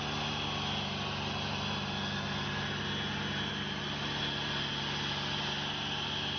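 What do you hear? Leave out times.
Portable generator engine running steadily, mixed with the motor of a Harbor Freight dual-action polisher buffing car paint through an orange foam pad. The sound stays steady, with a low engine drone and a thin high whine.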